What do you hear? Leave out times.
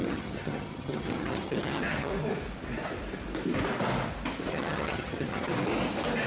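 Boxing gloves striking in sparring: a string of irregular punches, about a dozen sharp thuds landing on gloves and body.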